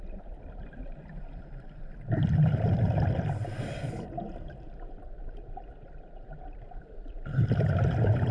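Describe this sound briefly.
Scuba diver breathing through a regulator underwater.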